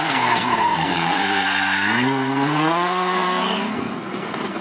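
Volkswagen Polo R WRC rally car's 1.6-litre turbocharged four-cylinder engine at full throttle, its pitch climbing steadily for about two seconds as the car accelerates, then dropping away about four seconds in.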